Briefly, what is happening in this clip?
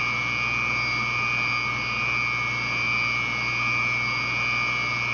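York YK centrifugal chiller running: a steady, even machine noise with a low hum and a high, constant whine.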